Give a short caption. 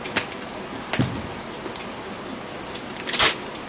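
Clicks, knocks and rustles of a plastic supplement tub and other things being handled on a table, over a steady hiss.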